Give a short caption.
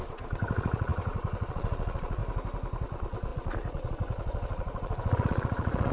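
Royal Enfield Bullet 350 single-cylinder engine running under load as the motorcycle is ridden slowly up a rough, rocky dirt trail, with a fast, even beat whose note rises and falls with the throttle.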